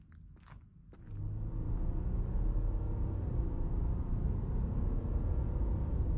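A few sharp clicks, then about a second and a half in a loud, steady low vehicle engine sound sets in and holds.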